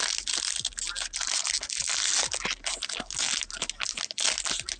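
Foil-lined wrapper of a 2017-18 Panini Prestige basketball card pack being torn open and peeled back by hand: a run of loud, irregular crinkling and tearing that stops near the end.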